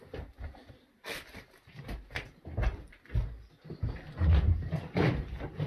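Footsteps crunching and scraping over broken plaster and debris on a floor, irregular steps with knocks, the heaviest about four and a half seconds in.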